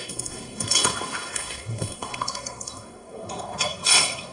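Handfuls of wet, soaked horse gram dropped into a stainless-steel mixer-grinder jar: soft wet patters and drips with light clinks against the steel, and one sharper, louder hit near the end.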